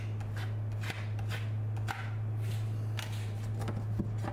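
A credit card being squeegeed over wet Kapton tape on a glass build plate, pushing out the soapy water in short swishing strokes about twice a second, over a steady low hum.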